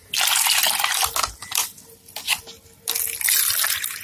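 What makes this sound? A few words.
pouring water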